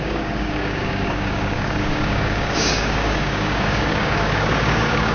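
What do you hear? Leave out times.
A large truck's engine running close by.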